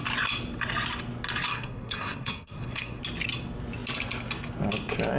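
Small metal parts being handled: a string of short clicks and scrapes as a coated drum plug is fitted into a metal holder plate and the cross-cut tester is picked up.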